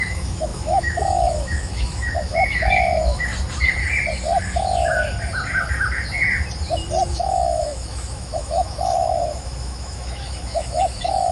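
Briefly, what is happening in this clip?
Birds calling.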